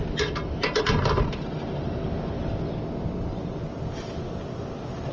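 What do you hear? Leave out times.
Thin aluminum sheet handled and bent by hand.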